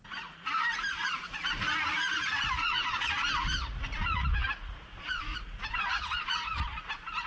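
A large flock of wild geese flying overhead, many birds honking at once in a dense, overlapping chorus. A brief low rumble comes about halfway through.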